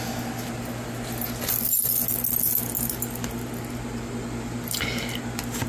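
Tarot cards being handled and shuffled: soft papery flicks and rustles, busiest about two seconds in, with another brief flick near the end. A faint steady low hum runs underneath.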